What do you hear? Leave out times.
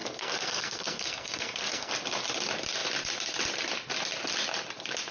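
Thin plastic bag crinkling and rustling as hands handle it and pull it open around a laptop.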